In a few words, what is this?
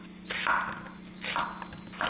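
knife chopping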